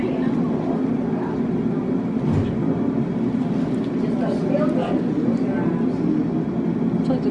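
Steady low mechanical hum of room equipment, with faint low voices about halfway through.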